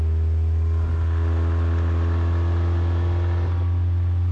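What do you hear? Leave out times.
Tohatsu 9.8 hp four-stroke outboard running steadily at planing speed, its low engine note mixed with the rush of wind and water.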